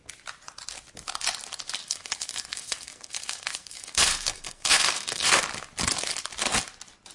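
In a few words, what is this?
card pack wrapper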